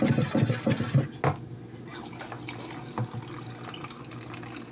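A wooden spoon stirs and sloshes a foamy soap-and-stain-remover mixture in a plastic basin, with repeated strokes and a sharper knock about one and a half seconds in. After that a tap runs quietly and steadily as water fills a plastic tub.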